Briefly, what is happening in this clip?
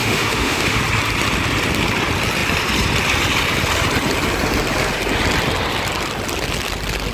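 Steady hiss of rain and car tyres on a wet street.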